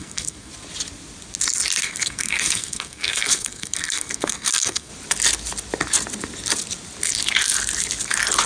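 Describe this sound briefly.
Crinkly, crackling handling sounds of slime and a plastic piping bag of clay: a short burst of crackling, a few soft thumps.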